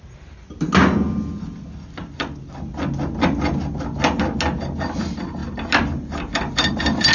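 Metal clicks and clunks as a brake lathe arbor is worked loose and pulled out of the lathe spindle: one sharp knock a little under a second in, then a run of uneven clicks and rattles.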